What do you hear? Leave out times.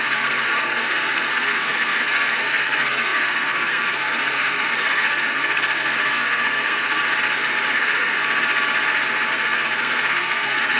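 Diesel locomotive engine sound from the sound decoder of an N-scale VIA Rail F40PH-2D model, played through its small onboard speaker.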